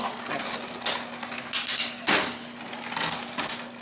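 Beyblade spinning tops battling in a plastic stadium: sharp plastic clacks at uneven intervals as the tops knock into each other and the stadium wall, over a faint steady hum from a spinning top.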